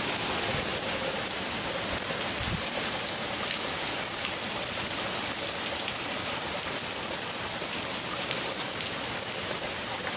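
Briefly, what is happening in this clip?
Heavy, steady rain from a tropical storm pouring onto pavement and lawn, driven by strong wind.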